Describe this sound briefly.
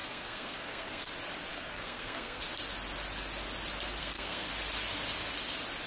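Steady rain falling on wet paving tiles and a concrete road: a constant hiss dotted with sharp pats of single drops.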